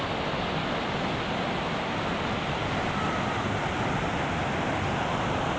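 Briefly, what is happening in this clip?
Mountain stream rushing over rocks, a steady, unbroken rush of water.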